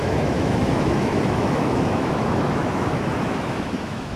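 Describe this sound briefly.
Ocean surf.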